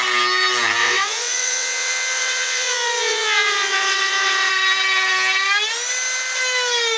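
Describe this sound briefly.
Electric rotary carving tool cutting wood.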